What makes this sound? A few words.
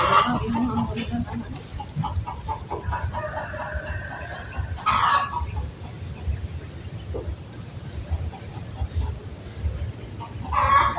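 rooster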